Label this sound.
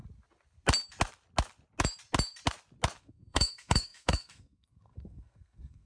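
pistol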